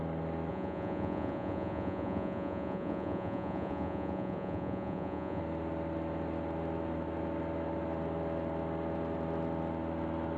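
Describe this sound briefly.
Single-engine light aircraft's piston engine and propeller droning steadily, heard loud from inside the cockpit, with no change in pitch.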